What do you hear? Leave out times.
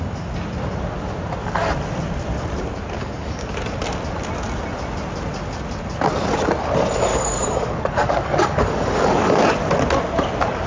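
Skateboard wheels rolling on concrete.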